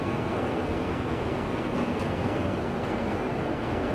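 Steady rush of airflow and engine noise on a Boeing 747-400's flight deck in the climb after takeoff.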